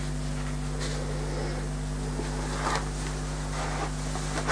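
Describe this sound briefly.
Steady low electrical hum.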